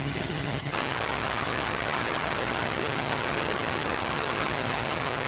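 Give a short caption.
Heavy rain pouring in a steady hiss.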